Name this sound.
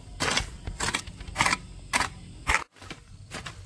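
hoe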